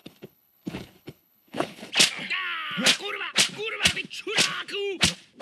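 Film soundtrack of a brawl: a run of sharp punch and slap impacts, about two a second, starting about one and a half seconds in, with cries and grunts of the fighters between the blows.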